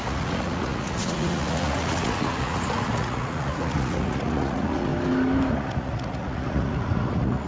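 Road traffic driving past, with engines rising in pitch as vehicles pull away, loudest a little past halfway.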